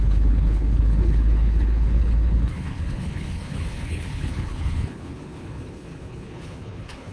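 Low, steady rumble of road traffic, with a heavy truck passing. It drops abruptly about two and a half seconds in, and again about five seconds in, to a quieter outdoor hush.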